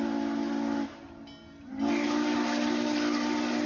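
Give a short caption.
Norfolk & Western steam locomotive's chime whistle blowing: a quiet stretch.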